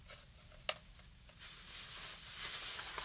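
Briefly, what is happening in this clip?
Rustling and handling of a bag as things are packed into it, in uneven swells.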